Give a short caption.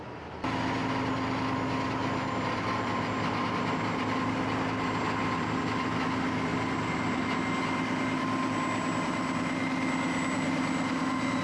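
Czech diesel express railcar passing under power: its engine note gives way to high, steady wheel squeal on the curve as the train goes by. After a cut, a slowly rolling train makes a steady, even running sound with a constant hum.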